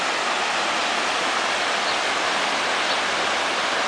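Steady, even rush of floodwater from the Río Salinas running high and fast in spate after a hurricane.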